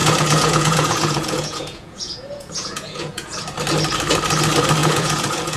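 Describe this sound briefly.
Domestic sewing machine stitching fabric.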